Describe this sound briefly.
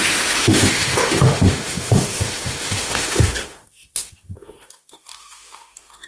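Motorised Lego train running on plastic track, a steady whirr with scattered clicks and knocks, mixed with handling of the handheld camera.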